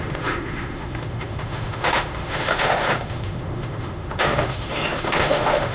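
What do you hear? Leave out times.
Dry wood veneer sheets being handled and cut on a hand-operated lever-arm cutter.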